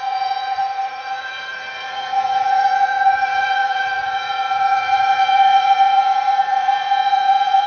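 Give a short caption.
Federal Signal 2001-130 single-phase electromechanical rotating siren sounding its steady Alert tone at close range, loud.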